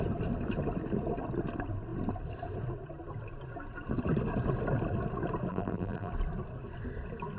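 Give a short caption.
Scuba diver breathing through a regulator underwater: a hiss with each inhalation.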